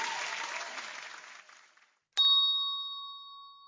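Applause fading out over the first two seconds, then a hand bell struck once, about two and a half seconds in, its clear ring slowly dying away.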